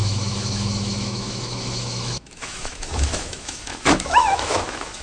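Miele washing machine running with a steady low hum that cuts off abruptly about two seconds in. A few knocks follow, then a short wavering whine.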